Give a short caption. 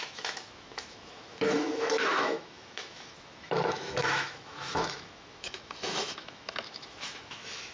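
Irregular clicks, knocks and rattles of a Viper Tech gas-blowback airsoft rifle being taken apart by hand, as its plastic handguard is worked off the barrel and gas tube. A few louder knocks stand out.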